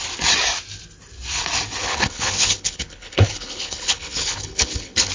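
1981 Fleer baseball cards being flipped through by hand: a faint rustle of cardboard cards sliding off the stack, with a few sharp flicks, the loudest about three seconds in.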